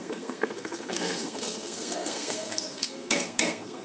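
Jeeraga samba rice poured from a metal strainer into a large aluminium pot of boiling spiced water, a hissing pour through the middle, then two metal clinks against the pot about three seconds in, over the steady bubbling of the boil.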